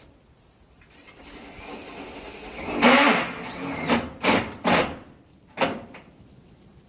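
Cordless drill driving a screw into wood: it runs for about two seconds, then goes in four short bursts.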